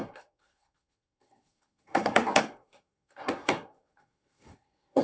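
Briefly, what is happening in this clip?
Claw hammer tapping a wooden entrance block into a cedar beehive floor frame. The knocks come in quick runs of three to five.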